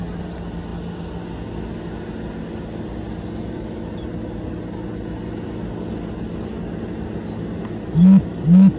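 Boeing 737 MAX 8's CFM LEAP-1B turbofans at takeoff thrust as the jet lifts off and climbs away, a steady low rumble with faint bird chirps over it. Near the end come two loud short low sounds, and then the sound cuts off suddenly.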